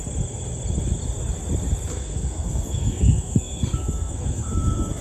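Crickets chirping steadily at a high pitch over a low, uneven rumble.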